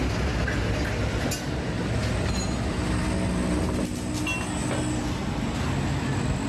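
Small motorcycle engine running steadily with a low rumble, with a few light clicks of metal.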